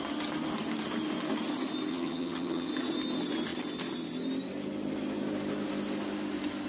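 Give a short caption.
Garland Roll & Comb 302W lawn scarifier running as it is pushed over artificial turf.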